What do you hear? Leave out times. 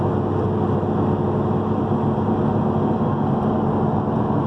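In-cabin drone of a 2006 Ford Mustang's 4.0-litre V6 at highway cruise, mixed with steady road and wind noise.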